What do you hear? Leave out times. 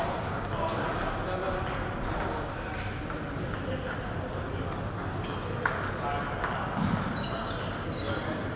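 Table tennis balls clicking now and then across a large hall.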